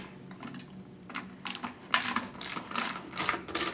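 Hand ratchet fitted with a 5 mm hex bit clicking in quick, repeated strokes as it backs out a pump's volute bolt. The clicking starts about a second in.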